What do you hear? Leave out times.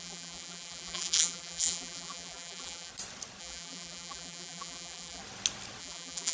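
Small hard-plastic toy parts being handled and pressed together.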